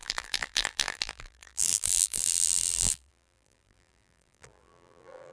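Aerosol spray-paint can being shaken, its mixing ball rattling rapidly, then sprayed: a short hiss about one and a half seconds in and a longer, loud hiss of about a second that cuts off sharply.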